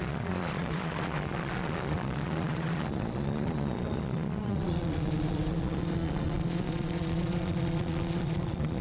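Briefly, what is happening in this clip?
Electric motors and propellers of a camera-carrying multirotor drone buzzing steadily in flight. The pitch dips and shifts a few times as it manoeuvres, with wind noise over it.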